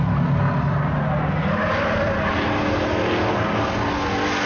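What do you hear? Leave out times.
Hobby stock race car engines running hard around the track, their notes rising and falling as the cars accelerate and lift, with more than one car heard at once.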